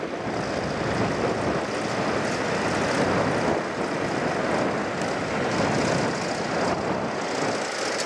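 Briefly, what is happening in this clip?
Parked diesel semi-truck engine idling, a steady mechanical noise.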